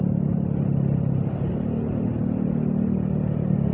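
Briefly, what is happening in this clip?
Motorcycle engine running steadily under way, with wind and road noise on a helmet-mounted microphone.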